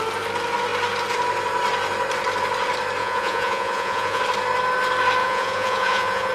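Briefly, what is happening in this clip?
Vertical slow masticating juicer running: its geared motor whines steadily while the auger crushes and squeezes pieces of apple and carrot.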